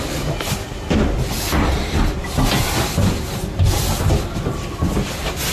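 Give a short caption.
Irregular knocks and clunks.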